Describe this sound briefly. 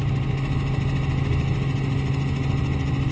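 Robinson R44 helicopter in forward flight, heard from inside the cabin: its six-cylinder piston engine and rotors running steadily at an unchanging pitch and level.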